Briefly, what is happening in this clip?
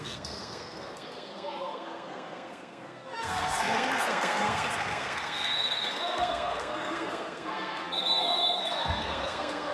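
Basketball game in a sports hall: a ball bouncing on the wooden court under spectators' chatter.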